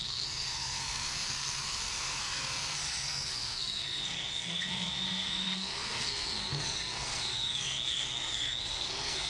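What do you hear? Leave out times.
Electric angle grinder fitted with a power rasp wheel, running continuously while it grinds the horn of a cow's hoof claw. Its whine dips and recovers in pitch as the wheel is pressed in and eased off. It is roughening the hoof surface so the glue for a wood block will stick.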